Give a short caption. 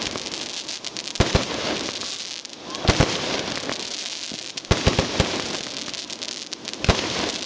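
Aerial fireworks bursting in quick succession: many sharp bangs over a continuous dense crackle.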